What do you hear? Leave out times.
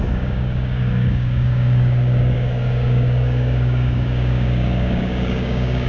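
Volvo ECR88 midi excavator's diesel engine running steadily while the boom, arm and upper structure are worked.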